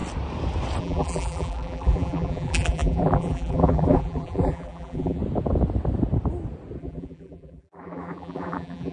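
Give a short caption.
Wind buffeting a phone microphone, with footsteps crunching and clicking on shingle.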